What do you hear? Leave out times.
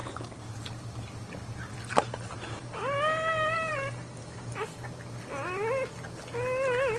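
Newborn Boxer puppy crying.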